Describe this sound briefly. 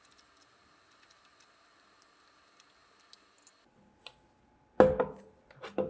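Metal parts of a three-jaw lathe chuck assembly, the chuck body, an aluminium mounting plate and metal handles, clinking and knocking against a perforated steel table as they are handled and fitted together. Several sharp clinks, some with a short high ring.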